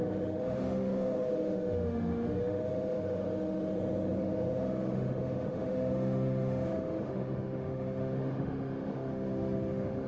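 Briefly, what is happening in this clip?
Fishing boat's motor running steadily under way.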